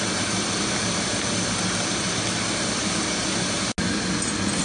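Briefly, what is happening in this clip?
Steady rush of the blower driving a homemade air column separator, blowing cracked black walnut shell pieces up the clear column.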